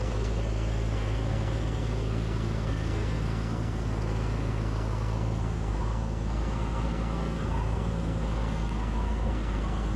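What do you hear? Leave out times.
Motorcycle engine running steadily while riding, with wind and road noise.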